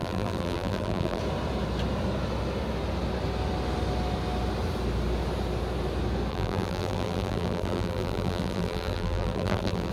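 JCB 3DX backhoe loader's diesel engine running steadily while the backhoe digs soil.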